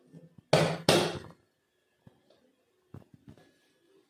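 Two sharp hand slaps on the bottom of an upturned stainless steel vessel, about a third of a second apart, to knock a baked cake loose onto the plate beneath. A few faint knocks follow.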